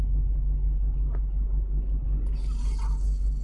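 Road noise in the cabin of a car moving at highway speed: a steady, loud low rumble, joined about two and a half seconds in by a louder hiss.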